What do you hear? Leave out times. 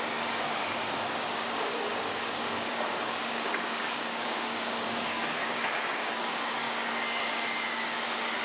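Industrial panel sanding machine running with its abrasive belts working wood-based panels.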